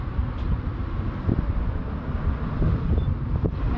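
Wind buffeting the microphone over road traffic: an uneven low rumble with a light hiss above it.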